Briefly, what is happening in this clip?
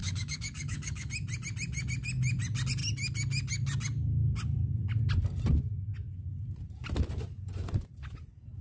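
Ashy drongo singing.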